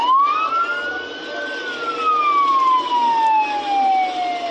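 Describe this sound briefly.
Emergency-vehicle siren sounding a slow wail that falls and rises.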